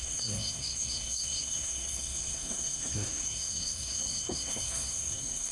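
Crickets chirping: a steady high trill, with short runs of quick chirps at about five a second. A few faint soft knocks sound underneath.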